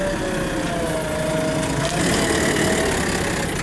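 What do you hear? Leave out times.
Engine sound with a pitch that wavers up and down.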